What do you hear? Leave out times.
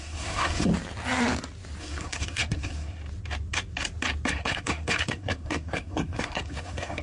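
Handling noises as a compressor's rubber mounting feet are fastened to a plywood base: a sharp knock.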